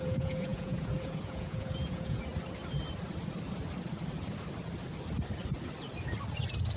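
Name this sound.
insect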